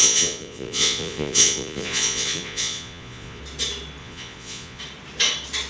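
Light metallic clinks and rustles come at an irregular pace as a wet German Shepherd is rubbed down with a towel on a grooming table, where the grooming arm and leash clip are jostled. The clinks come quickly for about three seconds, then thin out to a few, over a low steady hum.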